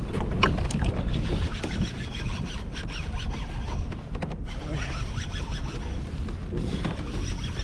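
Low wind rumble on the microphone and water lapping at a kayak's hull, with scattered light clicks and knocks.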